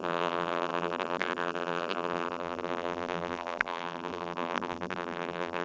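Steady rush of a waterfall splashing into its pool, with a few sharp drips or splashes on top, the loudest about halfway through.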